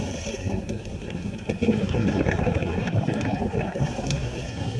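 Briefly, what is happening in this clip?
Scuba diver breathing through a regulator underwater: a hiss on each inhale.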